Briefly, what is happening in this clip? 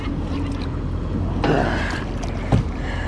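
Wind rumbling on an action camera's microphone over water lapping at a kayak, with scattered splashes and knocks as a jack crevalle is hand-lifted out of the water beside the hull.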